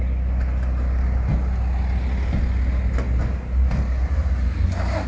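A vehicle engine idling, a steady low hum, with a few faint clicks near the end.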